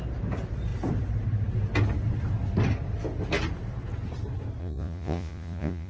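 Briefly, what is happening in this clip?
Inside a moving passenger train carriage: a steady low rumble with irregular sharp clicks and knocks.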